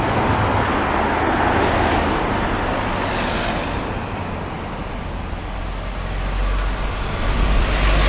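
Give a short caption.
Road traffic passing close by on a city street.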